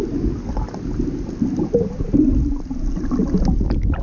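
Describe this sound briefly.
Muffled underwater sound picked up through a waterproof action-camera housing: a dense, irregular low rumble of moving water with gurgles and small knocks.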